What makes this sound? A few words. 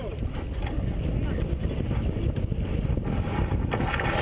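sailboat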